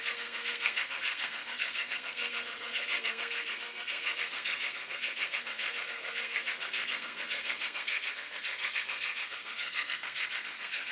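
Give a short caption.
N-scale model train, an Arnold BR 18 steam locomotive model hauling Rheingold coaches, running along its track with a steady, fast rattle.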